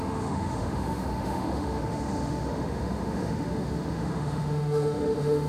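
Video installation soundtrack through gallery speakers: a steady low rumble, with a held droning tone coming in about four seconds in.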